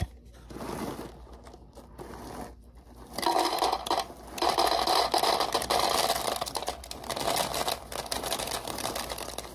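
Cereal poured from its box into a plastic cup, the pieces rattling into the cup while the box's inner bag crinkles. A knock right at the start; the pour is heaviest from about three and a half to seven seconds in, then eases off.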